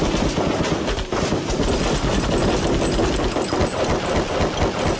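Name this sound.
gunfire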